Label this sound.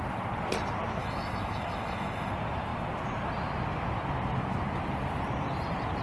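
golf club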